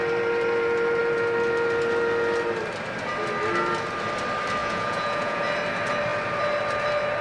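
O-gauge model train's sound-system whistle: a long chord of several notes at once that cuts off about two and a half seconds in, then a short toot, over the steady rolling rumble of the passenger train running on three-rail track.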